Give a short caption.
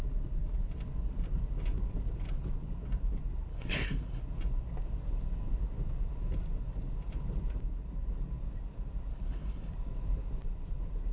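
Off-road 4x4 driving along a rough grass track, heard from inside the cab: a steady low engine and drivetrain rumble with small knocks and rattles from the bumps.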